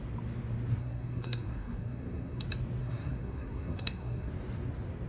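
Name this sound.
computer mouse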